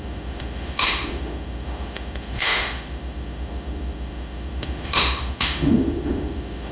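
CJRB 1928-series folding knife's steel blade snapping open and shut: four sharp metallic clicks, single ones about a second and a half and two and a half seconds in (the second the loudest), then a quick pair half a second apart near the end, followed by faint handling rustle.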